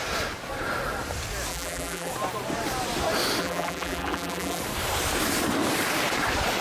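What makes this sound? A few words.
wind noise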